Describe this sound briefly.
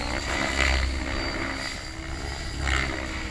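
Compass 7HV electric radio-controlled helicopter flying: a steady whine of motor and rotor blades that rises and falls in pitch several times as it manoeuvres.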